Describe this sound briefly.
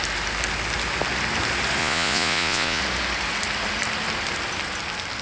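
Heavy rain falling steadily, a dense pattering of drops, over the low rumble of trucks on a wet road.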